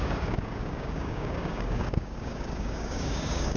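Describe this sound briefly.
Motorcycle riding along a gravel road: steady wind rush and buffeting on the microphone, with engine and tyre noise underneath, swelling and easing with speed.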